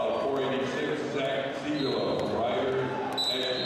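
Indistinct voices talking and calling out in a large echoing hall, with a few dull thumps.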